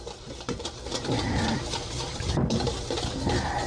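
Light, scattered clinks and taps of kitchen utensils against a bowl or board, with one louder knock about two and a half seconds in.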